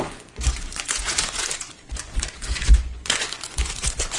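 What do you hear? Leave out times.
Crinkling of crumpled plastic wrapping handled close to the microphone, in irregular bursts with short pauses and a few soft bumps against the table.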